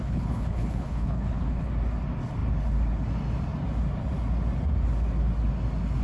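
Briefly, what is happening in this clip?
Low, uneven rumble of wind noise on the microphone.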